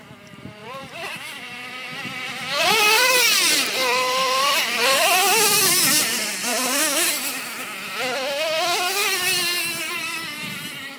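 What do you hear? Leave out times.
Radio-controlled truck's motor buzzing, its pitch rising and falling as the throttle is worked.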